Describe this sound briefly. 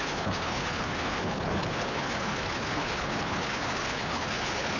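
Loud, steady rush of wind over the microphone of a camera riding on a moving motorcycle, with the bike's engine and tyre noise blended in underneath.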